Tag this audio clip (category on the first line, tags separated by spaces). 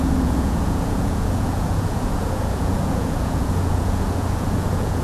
Soundscapes > Nature
sound-installation raspberry-pi Dendrophone soundscape modified-soundscape weather-data alice-holt-forest artistic-intervention natural-soundscape field-recording phenological-recording nature data-to-sound